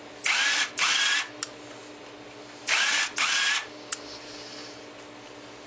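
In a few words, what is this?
electric motor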